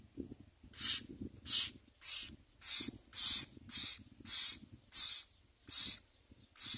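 Nestling songbirds begging: a regular run of short, harsh, hissing calls, about three every two seconds, starting about half a second in.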